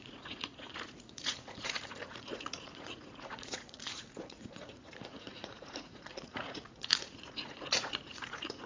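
Black bean noodles (jjajangmyeon) being slurped and chewed, a string of short, irregular slurps and wet eating sounds.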